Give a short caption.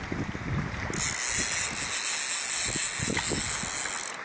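Wind buffeting the microphone with a gusty low rumble over small waves lapping at a boat's hull.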